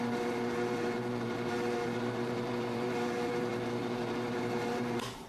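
Bench drill press switched on and running with a steady hum while the bit bores through the back clay cap of a PVC potassium-nitrate/sugar rocket motor to reach the delay charge; it starts suddenly and stops about five seconds in.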